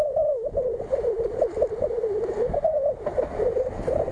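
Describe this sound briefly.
Jeep Cherokee XJ driving slowly through snowy ruts, its engine note wavering up and down with the throttle.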